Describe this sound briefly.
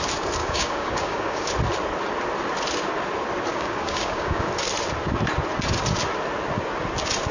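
Light irregular clicks and rustles as pieces of onion are dropped by hand into a pressure cooker of soaked dal and gongura leaves, over a steady background hiss.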